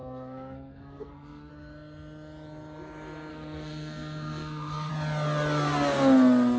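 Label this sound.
model airplane engine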